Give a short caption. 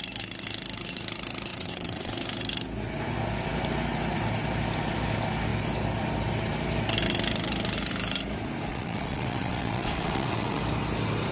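Handheld hydraulic breaker hammering into asphalt pavement, a rapid continuous pounding over a steady low drone.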